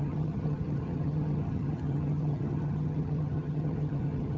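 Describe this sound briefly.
Cabin noise of a Boeing 737 MAX 8 climbing out after takeoff: its CFM LEAP-1B turbofans running at steady power, a constant low rush with a steady hum, heard from inside the cabin.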